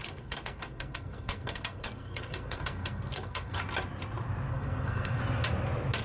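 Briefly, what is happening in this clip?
Ratchet wrench with a 12 mm socket clicking in quick runs as it turns a bolt into an outboard's lower unit.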